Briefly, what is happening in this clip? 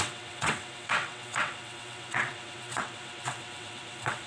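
Kitchen knife chopping garlic on a plastic cutting board.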